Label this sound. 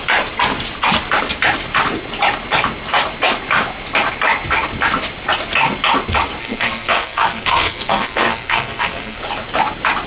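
clicking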